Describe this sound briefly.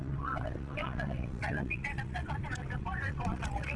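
Talking voices over the steady low rumble of engine and road noise inside a moving car's cabin.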